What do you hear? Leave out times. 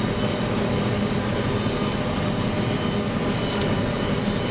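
Self-propelled forage harvester chopping standing corn: a loud, steady drone of the engine, cutterhead and corn header running under load, with several steady whining tones, heard from inside the cab.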